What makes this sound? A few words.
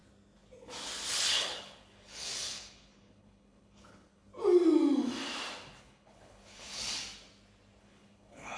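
breathing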